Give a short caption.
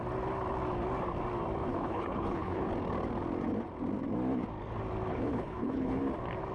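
Off-road motorcycle engine being ridden hard.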